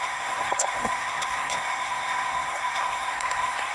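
Knife slicing through a stack of chapatis on a plastic cutting board, with a few sharp clicks of the blade on the board, over a steady hiss with a thin high tone.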